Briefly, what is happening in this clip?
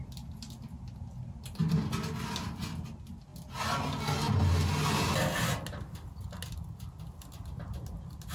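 Intermittent handling sounds: wood knocking and rubbing as pieces are fed into a small metal wood stove, broken by a few sharp knocks and clicks.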